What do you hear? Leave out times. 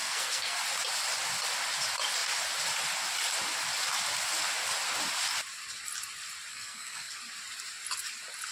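Wet squelching and squishing of raw chicken pieces being turned by hand in a spice marinade in a steel bowl, with many small wet clicks over a steady hiss.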